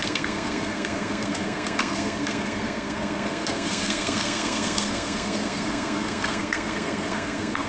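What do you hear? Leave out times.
Spaghetti with mussels and white fish sizzling and simmering in a frying pan, a steady even sizzle, with scattered light clicks as it is stirred and tossed with a silicone spatula.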